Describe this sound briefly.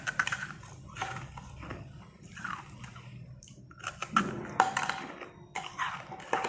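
Carbonated ice, a porous, snow-like ice, being chewed: irregular clusters of soft, crackly crunches with short pauses between them.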